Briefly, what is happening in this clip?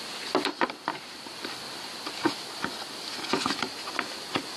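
Black plastic side cover of a Porsche 991 Turbo being handled and fitted into its opening: scattered light clicks and knocks of plastic against the car's body and edges.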